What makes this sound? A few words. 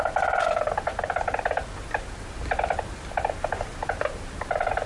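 weasel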